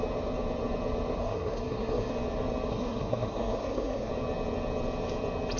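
Electric pottery wheel running at a steady speed: an even motor hum that holds constant.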